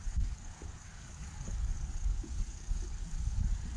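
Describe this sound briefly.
Wind buffeting the microphone as a low, uneven rumble.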